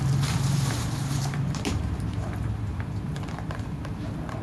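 Dried mung beans dropped a few at a time into a plastic cup lined with cotton wool, making scattered light clicks and patters, with one sharper click about two seconds in, then fewer clicks as the cup is handled. A low steady hum runs underneath.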